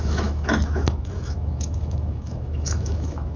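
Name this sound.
garage door spring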